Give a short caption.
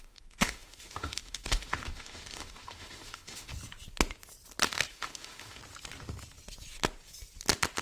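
Blocks of BSN Plain Jane gym chalk (magnesium carbonate) crushed and crumbled by hand: a dense, irregular run of crunches and crackles, some sharper and louder than the rest, over the soft rub of powder between fingers.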